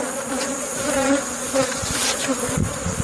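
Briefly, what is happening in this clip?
Honey bees from a disturbed basket hive buzzing thickly around the microphone, with single bees passing close so the pitch wavers up and down. Occasional knocks and low rumble from the camera being handled.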